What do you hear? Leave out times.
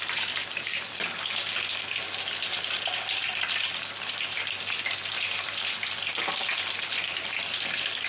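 Batter-coated nendran banana pieces deep-frying in hot oil: a steady, dense crackling sizzle, with a few sharper clicks here and there.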